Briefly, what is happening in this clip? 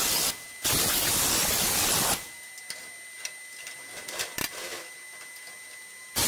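MIG welding on a steel trailer frame with a transformer-based Hobart Beta MIG 200: a quick string of short tack welds.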